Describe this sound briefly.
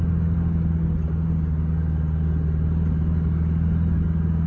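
Steady low engine and road drone of a moving vehicle, heard from inside the cabin.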